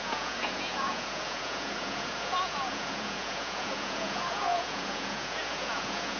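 Rushing whitewater in a slalom channel, a steady loud roar of churning water, with short distant voices calling over it now and then.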